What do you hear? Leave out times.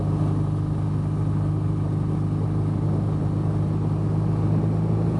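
BMW R nineT's 1170 cc air/oil-cooled boxer twin running at a steady cruise.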